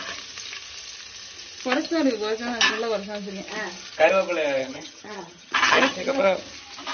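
Food sizzling in hot oil in a cooking pot while being stirred, the spoon scraping against the pot. From about one and a half seconds in, a voice sounds over the frying.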